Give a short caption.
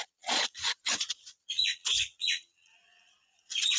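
Silver carp being scaled and cut on a boti, a fixed curved blade: bouts of quick scraping strokes as the fish is drawn against the blade.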